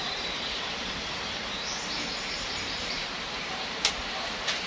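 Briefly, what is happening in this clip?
Metal hand tools clicking and tapping now and then.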